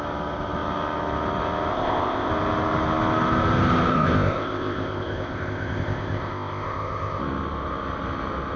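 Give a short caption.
Kawasaki Ninja 400's parallel-twin engine running at speed on track, heard from on board over wind noise.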